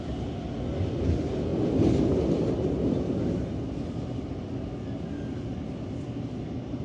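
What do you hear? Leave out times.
Helsinki metro train heard from inside the carriage while running along the line: a continuous low rumble of wheels on rails and traction motors.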